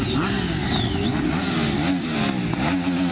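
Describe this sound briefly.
A column of motorcycles riding past one after another, many engines revving up and down over each other.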